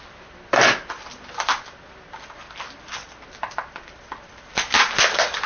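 Plastic blu-ray case being handled and worked open: a sharp click about a second in, a few faint ticks and rustles, then a quick run of clicks and snaps near the end.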